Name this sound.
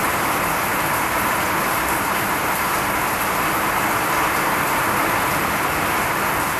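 rain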